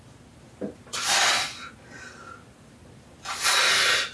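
Forceful hissing breaths through the mouth while pressing heavy dumbbells: two strong exhales about two seconds apart, the second followed by a fainter breath.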